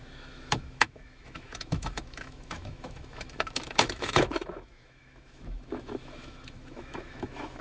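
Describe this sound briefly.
Center dash trim bezel being pried and pulled out by hand: a series of irregular sharp snaps, clicks and creaks as its clips and the glue holding it let go, with rustling in between.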